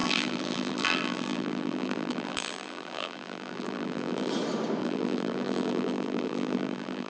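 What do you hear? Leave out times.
Cordless ProPress press tool running one press cycle on a copper fitting.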